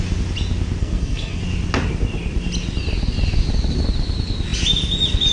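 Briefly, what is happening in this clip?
Birds chirping and whistling in short calls.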